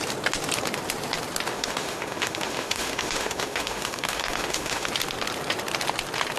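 Wood fire burning in a fireplace, crackling with irregular sharp pops and ticks over a soft steady hiss. The louder pops come just under half a second in and about three seconds in.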